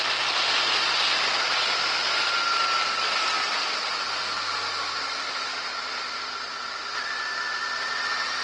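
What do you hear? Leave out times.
A Yamaha XJ6S's inline-four engine running as the motorcycle rides along, under heavy wind rush over a bike-mounted camera.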